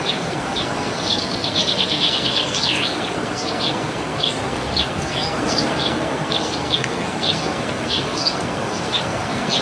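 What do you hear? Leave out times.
Small garden songbirds chirping and calling throughout in quick, scattered notes.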